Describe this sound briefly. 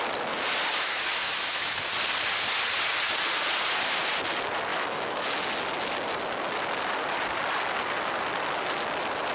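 Wind rushing over the microphone of a camera on a moving motorcycle.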